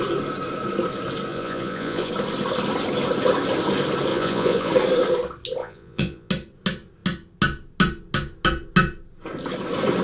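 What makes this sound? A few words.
water tap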